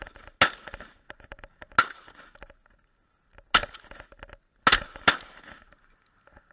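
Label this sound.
shotgun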